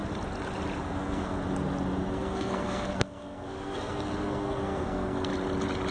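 A motor droning steadily, with a low rumble beneath it. A sharp click comes a little past halfway, after which the drone dips briefly and then builds back.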